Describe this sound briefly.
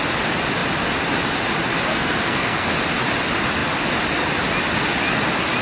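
Steady rushing of the Brooks River pouring over and below Brooks Falls, an even roar of water with no breaks.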